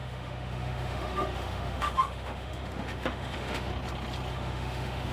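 Old tractor's engine running steadily as it pulls a potato planter, with a few sharp knocks from stones striking the planter's metal plow, the loudest about one and a half seconds in.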